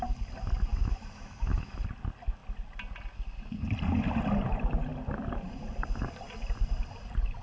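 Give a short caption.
A scuba diver breathing through an open-circuit regulator underwater.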